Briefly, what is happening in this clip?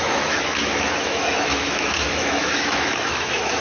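Vacuum cleaner running steadily while its floor nozzle is pushed and scraped along hard stair treads. The nozzle knocks and clicks against the steps at irregular moments.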